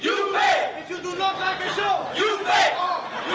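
Several men shouting and yelling in short, overlapping bursts over crowd noise in a large hall.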